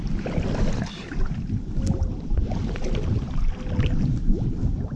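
Wind rumbling on the microphone, with scattered faint clicks.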